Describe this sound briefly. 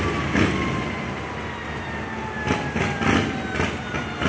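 Fire engine siren wailing.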